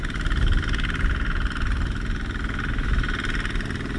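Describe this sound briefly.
Tractor engine running steadily under load.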